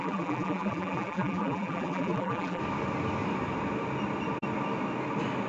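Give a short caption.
Crankshaft grinding machine running, its abrasive wheel grinding a journal of a Mahindra Scorpio mHawk diesel crankshaft. It is a steady, unbroken grinding whine with several held tones.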